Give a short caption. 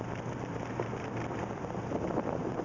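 1969 Plymouth Road Runner's 440 V8 heard from inside the cabin while driving.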